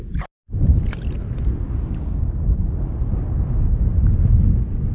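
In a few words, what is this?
wind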